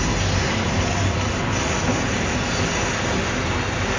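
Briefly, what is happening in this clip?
Site table saw cutting wood: a loud, steady blade-through-timber noise with a strong high hiss.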